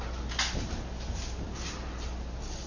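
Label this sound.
straight razor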